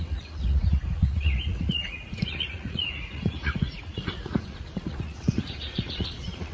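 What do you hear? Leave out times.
A horse's hooves thudding on sand arena footing at a canter, a steady run of soft low beats.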